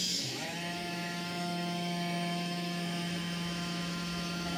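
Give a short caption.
Small DC gear motors of an OWI Robotic Arm Edge kit whining through their plastic gearboxes as the arm runs its rewind.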